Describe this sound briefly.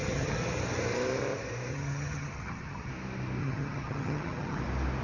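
Two MINI cars, a Roadster and a Coupé, pulling away together from a standing start.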